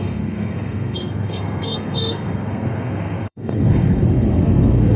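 Steady vehicle and traffic noise with a few short, high beeps about a second or two in; after a sudden cut, the louder low rumble of a van's engine and road noise heard from inside the moving cabin.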